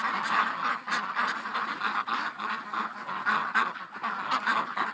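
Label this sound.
duck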